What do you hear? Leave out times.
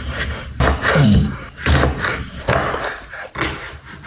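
A run of irregular thumps and knocks, several of them loud.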